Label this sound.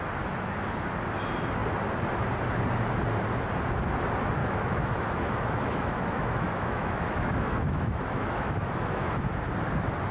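traffic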